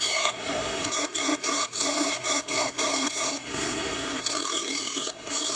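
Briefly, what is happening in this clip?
Wood lathe spinning a thin wooden blank while a small hand-held turning chisel cuts into it.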